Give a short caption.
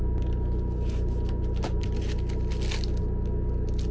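Rustling and crinkling of plastic mailer packaging and small plastic bags being handled and cut open with scissors, in short scattered clicks and snips. Under it runs a steady low hum with a faint high whine.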